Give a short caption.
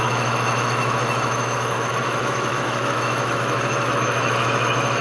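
Metal lathe running under a light turning cut with a positive-rake carbide insert: a steady low motor hum with the even hiss of the cut over it, unchanging throughout.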